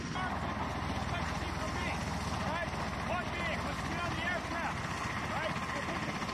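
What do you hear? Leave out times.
MV-22B Osprey tiltrotor landing.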